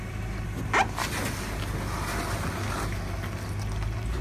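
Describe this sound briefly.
Low, steady rumble of a vehicle engine running.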